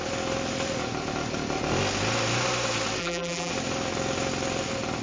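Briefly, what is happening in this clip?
Single-cylinder engine of a 1942 aircraft auxiliary power unit, fitted to a motorized bicycle, running steadily.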